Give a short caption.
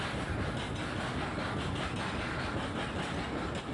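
Freight train of open wagons rolling past close by: a steady rumble of steel wheels on the rails, with a continuous run of clicks as the wheels pass over the rail joints.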